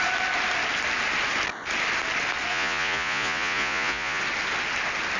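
Large theatre audience applauding, a steady dense clapping with a momentary dip about one and a half seconds in.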